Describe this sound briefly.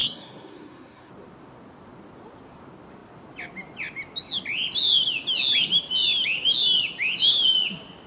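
Birds calling: three runs of rapid, sharp, falling whistled chirps over a steady high-pitched insect drone.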